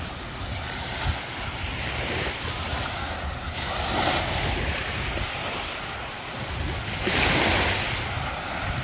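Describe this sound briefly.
Waves breaking and washing up on a sandy beach in repeated swells, with wind rumbling on the microphone.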